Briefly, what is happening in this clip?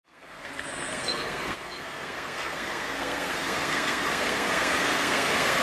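Plasser & Theurer 08-32U multiple tie tamper travelling along the track under diesel power, its engine running steadily.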